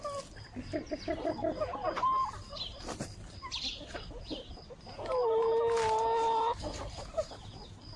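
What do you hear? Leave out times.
A flock of hens clucking.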